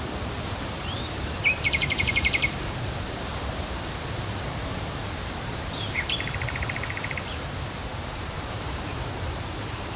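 Birds chirping, with two rapid trills about 1.5 and 6.5 seconds in and a few short rising chirps, over a steady outdoor background noise.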